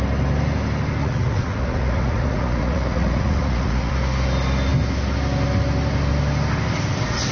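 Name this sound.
truck engine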